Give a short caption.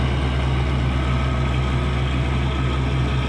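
Caterpillar D6G bulldozer's diesel engine running steadily under load as the dozer pushes soil with its rake blade.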